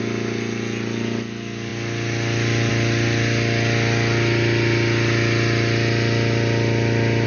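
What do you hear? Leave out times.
Engine-driven inflator fan running steadily as it blows cold air into a hot-air balloon envelope.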